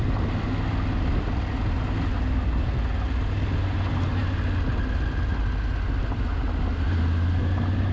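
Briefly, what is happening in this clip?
Motor vehicle engine running under way, with a steady low rumble and a whine that slowly rises and falls in pitch.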